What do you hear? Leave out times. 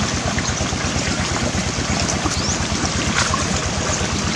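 A small engine running steadily at constant speed with a fast, even pulse, over the trickle of running water.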